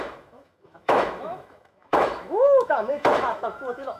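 Hammer blows on the wooden frame of a house being taken apart, a sharp knock about once a second, four in all, with voices talking between them.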